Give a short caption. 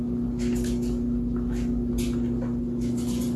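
Close-up mouth sounds of eating chicken feet by hand: wet chewing, lip-smacking and sucking on the small bones, heard as many short sharp smacks and clicks. A steady low hum runs underneath.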